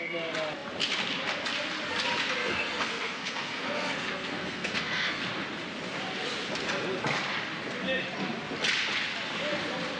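Youth ice hockey play in an indoor rink: skate blades scraping, and sticks and puck clacking on the ice and boards in many short, sharp knocks, under shouting voices from players and spectators.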